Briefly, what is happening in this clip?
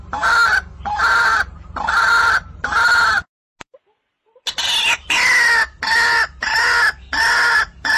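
White-breasted waterhen (ruak-ruak) calling.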